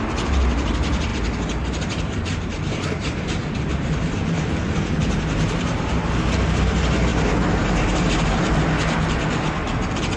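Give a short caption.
Paintbrush bristles brushing and dabbing oil paint on a stretched canvas: soft, scratchy strokes over a low steady hum.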